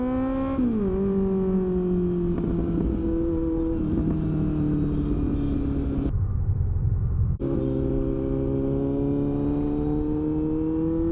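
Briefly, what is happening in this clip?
Kawasaki Z900 inline-four engine under way. It is blipped a couple of times.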